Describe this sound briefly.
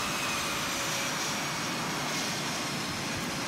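Carrier jet aircraft engines running loud and steady on the flight deck.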